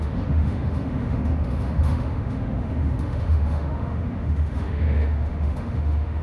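ED9M electric multiple unit running along the line, heard from inside the carriage as a steady low rumble. Faint indistinct voices can be heard now and then, mostly around the middle.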